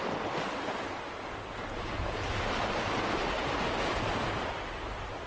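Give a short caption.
Small Baltic Sea waves breaking and washing up a sandy beach.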